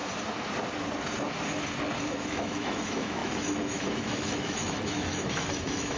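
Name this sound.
freight train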